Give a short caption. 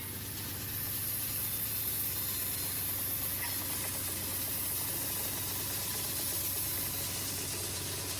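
Air horn of a GE C44-9W diesel locomotive.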